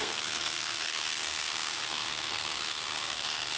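Power ratchet running steadily with a loud, even hiss while it spins out the intake manifold bolts on a Subaru EJ20 engine.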